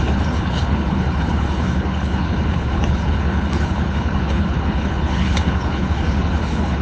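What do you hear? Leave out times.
Steady low hum of a car's engine idling, heard from inside the cabin.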